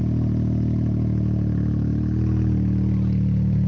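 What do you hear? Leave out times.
Rally-raid competition vehicles, a four-wheel-drive rally car and side-by-side buggies, racing on gravel, heard in several shots cut abruptly one to the next. First comes a long steady engine note.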